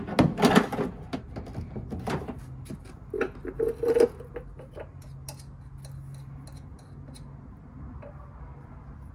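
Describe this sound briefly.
Plastic drain pipe and fittings being handled and pushed into place: irregular knocks, clicks and scraping, busiest through the first two-thirds. A faint low hum follows, after the handling eases off.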